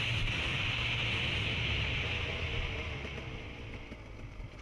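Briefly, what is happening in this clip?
Dirt bike engine running under way, heard from a camera mounted on the bike along with wind rush.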